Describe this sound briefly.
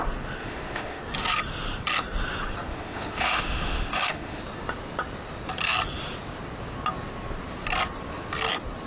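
Bricklaying hand tools, a steel trowel and jointer, scraping and tapping against brick and fresh mortar.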